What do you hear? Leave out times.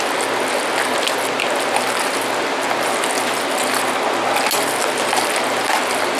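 A spoon stirring and mashing egg salad in a glass bowl: a soft steady scraping and squishing.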